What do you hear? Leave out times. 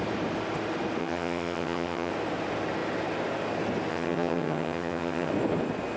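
Caterpillar D8N bulldozer's diesel engine running hard under load while pushing dirt.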